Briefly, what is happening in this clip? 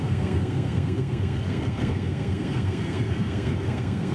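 Steady engine and airflow noise heard inside the cabin of a low-flying aircraft.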